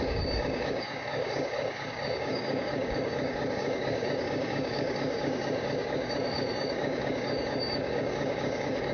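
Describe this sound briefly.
Radio-controlled model Volvo hydraulic excavator running, a steady, evenly pulsing engine-like hum that carries on as it digs and swings.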